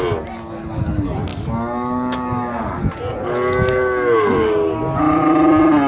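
Cattle mooing: one call trails off just after the start, then three long moos of about a second each follow, the last one the loudest.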